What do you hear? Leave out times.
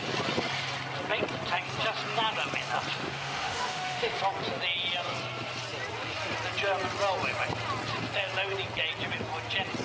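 Tiger I tank (Tiger 131) driving past, its Maybach V12 petrol engine running as a steady low hum under a continuous irregular clatter and squeak of the steel tracks and running gear.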